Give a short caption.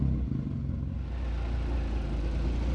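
New race engine of a classic Mini running on its first start-up, idling steadily apart from an uneven stretch early on.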